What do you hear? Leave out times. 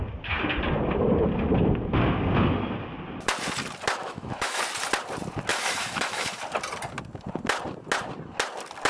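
Repeated gunshots, one very loud early blast and strings of quick shots later, from a 12-gauge pump shotgun and other guns.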